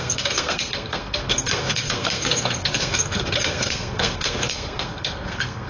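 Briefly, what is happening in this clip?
Lock-pick snap gun fired over and over into a door's deadbolt keyway: a rapid run of sharp metallic clicks as its needle snaps the pin tumblers.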